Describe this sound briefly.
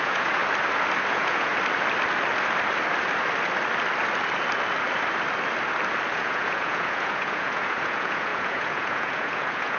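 Large stadium crowd applauding.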